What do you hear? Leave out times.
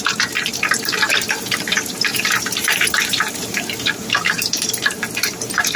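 Chicken wings deep-frying in hot peanut oil in a skillet: a steady, irregular crackle of many small pops.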